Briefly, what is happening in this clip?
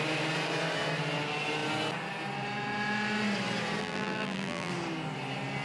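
Several racing karts' engines buzzing past together, their pitch rising and falling as the drivers accelerate and lift through the corners.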